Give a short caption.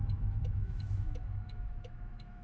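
Car cabin road and engine noise heard from inside a moving car.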